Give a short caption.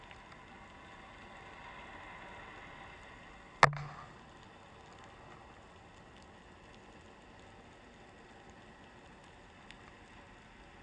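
Underwater ambience picked up by a GoPro in its waterproof housing on the seabed.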